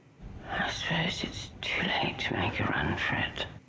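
Whispered, breathy speech lasting about three seconds, a few faint words spoken under the breath.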